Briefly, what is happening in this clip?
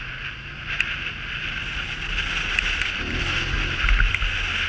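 Polaris Sportsman 850 ATV's engine running on the move, its pitch rising and falling as the throttle is worked. Wind buffets the helmet-mounted microphone, and gravel and bumps on the rocky trail make frequent sharp knocks and rattles.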